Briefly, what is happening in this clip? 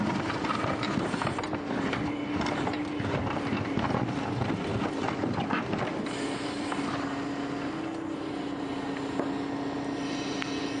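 Mini excavator running steadily with a constant hum, its bucket scraping and knocking through earth and stones as it digs a trench.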